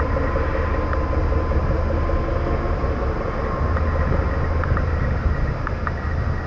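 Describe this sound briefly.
Class 363 diesel shunting locomotive with its 600 hp Caterpillar engine running steadily as it rolls slowly away across the yard, heard as a low drone.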